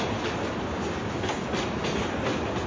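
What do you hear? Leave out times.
Freight train cars, mostly covered hoppers, rolling steadily past: a continuous rumble of steel wheels on rail with rapid clicking as the wheels cross rail joints.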